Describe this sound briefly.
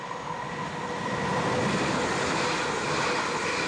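Electric passenger train passing at speed.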